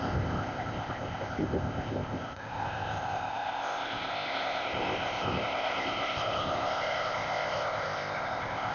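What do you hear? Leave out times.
Manure spreader truck's engine running steadily as it drives across the field spreading chicken manure, with a steady whine on top of the drone.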